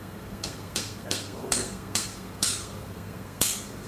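A small metal surgical mallet strikes the end of a metal dilator with a tube pusher, driving it into the lumbar disc space. There are seven light, sharp metallic taps, starting about half a second in and coming about every half second, with a longer pause before the last. The dilator has to be hammered in because the disc is somewhat difficult to penetrate.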